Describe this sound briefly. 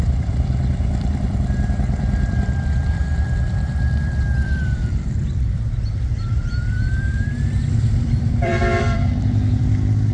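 Rally cars and four-wheel drives idling and pulling away slowly in a convoy, a steady low engine rumble that swells as vehicles move off.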